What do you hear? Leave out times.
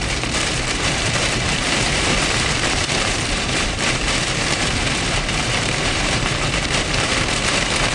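Heavy thunderstorm downpour hitting a car's roof and windshield, heard from inside the cabin: a loud, dense, steady hiss of rain.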